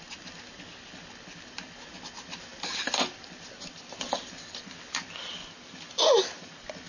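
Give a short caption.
Soft paintbrush strokes over a cardboard panel with a few sharp taps.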